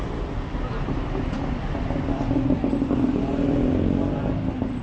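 City street traffic: a steady rumble of vehicles, with one engine running close by and growing louder from about two seconds in, then easing near the end.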